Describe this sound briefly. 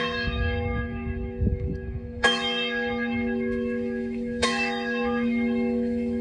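A single church tower bell rung by hand, each stroke ringing on into the next.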